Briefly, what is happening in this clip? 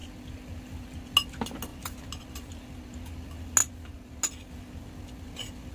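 Metal cutlery clinking and scraping against ceramic bowls and glass, as a scattered handful of sharp clicks over a steady low hum.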